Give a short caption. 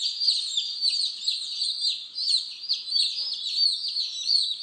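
A brood of Light Brahma chicks peeping without a break: many high, short peeps, each sliding downward in pitch, overlapping into a constant chorus.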